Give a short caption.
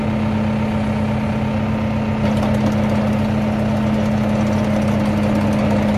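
A tractor-driven ditch-cleaning machine running with a steady hum.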